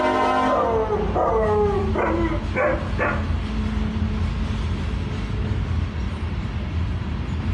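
A dog barks four times, between about one and three seconds in, over the steady low rumble of a freight train. A loud sustained chord of several tones cuts off about half a second in.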